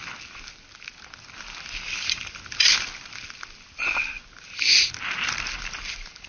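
Snow crunching and crumpling as a climber moves down a snowy slope, with two louder crunches, at about three seconds and five seconds, over a steady crackle.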